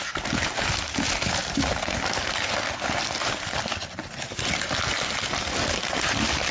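Newspaper crinkling and rustling as it is unwrapped by hand, a continuous run of small crackles.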